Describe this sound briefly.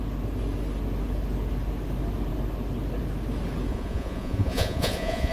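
Steady hum inside a Kawasaki-Sifang C151B metro carriage standing at a station with its doors shut.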